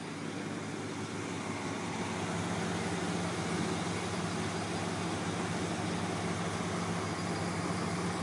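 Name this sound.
truck engine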